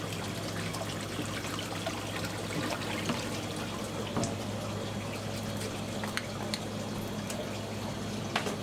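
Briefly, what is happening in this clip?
Live-fish holding tank running: steady water flow with the low hum of its circulation pump.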